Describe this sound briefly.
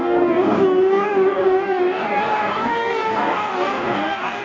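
Carcross buggy's motorcycle engine revving hard around a dirt track. Its pitch rises and falls again and again as the driver accelerates and lifts off, with a few brief drops.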